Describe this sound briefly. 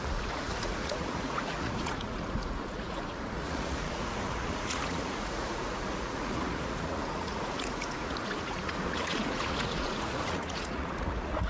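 Sea kayak moving through calm water: the paddle blade dipping and splashing with each stroke, and water trickling and lapping along the hull.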